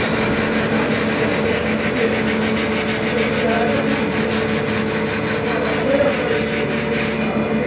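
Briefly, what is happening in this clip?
Steel wool scrubbing over the old varnish on a wooden board, a soft scratchy rubbing, over a steady background hum.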